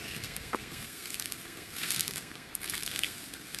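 Footsteps through dry dead bracken: quiet, irregular crunching and rustling, a little louder about two seconds in.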